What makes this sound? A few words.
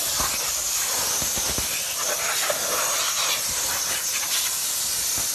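air gun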